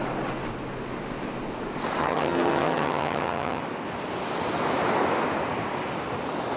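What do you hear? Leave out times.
Waves washing in on a shore.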